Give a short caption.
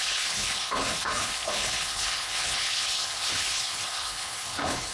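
Spaghetti in tomato sauce sizzling steadily in an aluminium frying pan over a gas flame, with scattered scrapes and knocks of a utensil against the pan as the pasta is stirred and turned. This is the toasting stage of spaghetti all'assassina, where the pasta is left to brown and crisp a little in the pan.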